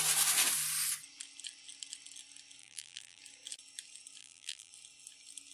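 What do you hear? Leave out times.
Sandblasting gun blasting abrasive onto rusty toy-pistol parts.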